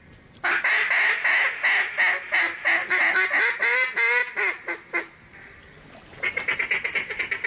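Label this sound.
duck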